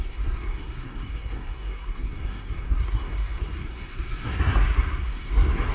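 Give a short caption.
Ski-doo snowmobile engine running steadily ahead on the tow rope, mixed with wind buffeting the microphone and skis running over groomed snow, with a few stronger gusts.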